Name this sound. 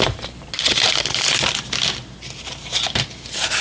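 card pack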